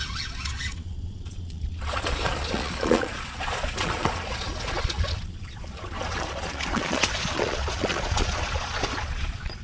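A hooked catfish thrashing at the surface close to the bank as it is reeled in, a run of irregular splashes that starts about two seconds in and keeps going.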